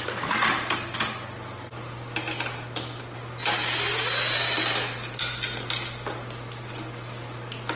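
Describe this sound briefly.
Hand tools and metal parts clinking and knocking while a motorcycle's front fairing is taken apart.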